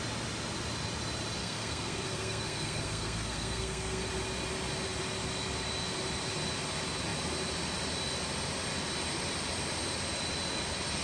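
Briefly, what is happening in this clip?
Boeing 767's twin turbofan jet engines running at low taxi power.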